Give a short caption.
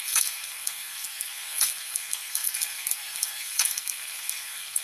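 Sparse, irregular light clicks and taps of cut watermelon radish pieces being handled and set down on a bamboo cutting board, thin and faint.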